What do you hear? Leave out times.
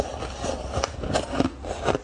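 Snowy ice crunching as it is bitten and chewed, mixed with a plastic spoon scraping and scooping through the ice; a dense, rapid crackle of small crunches throughout.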